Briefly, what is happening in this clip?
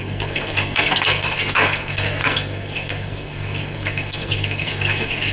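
Puri deep-frying in hot oil in an aluminium kadai: sizzling and crackling as it puffs up.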